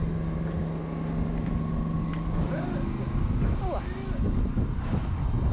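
A steady low engine-like hum that stops a little over two seconds in, under a constant low rumble of wind on the microphone, with a few brief voice sounds near the middle.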